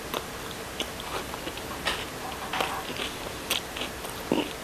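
A person chewing a mouthful of banh mi (crusty baguette with grilled pork and pickled vegetables), giving irregular small wet clicks and crunches.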